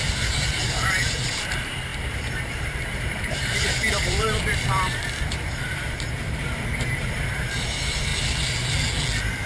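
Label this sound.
boat engine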